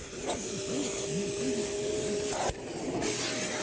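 Festool shop vacuum running with a steady whine and rush of air as its nozzle is drawn lightly over perforated leather upholstery, sucking leftover cleaner moisture out of the holes.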